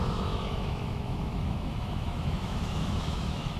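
Wind rumble on a handlebar-mounted action camera's microphone, mixed with road and engine noise from a Yamaha NMAX 155 scooter cruising steadily at about 50 km/h.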